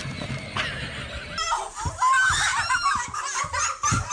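High-pitched laughter and screaming from people, starting sharply about one and a half seconds in and going on in short, broken peals. Before that there is only a faint background hum.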